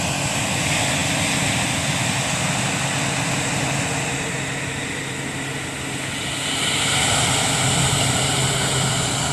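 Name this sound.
ocean waves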